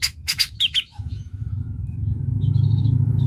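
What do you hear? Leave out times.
Grey-cheeked bulbul (cucak jenggot) chattering.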